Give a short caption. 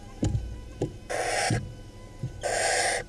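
Barn owl nestlings giving their rasping, hissing food-begging "snore" calls.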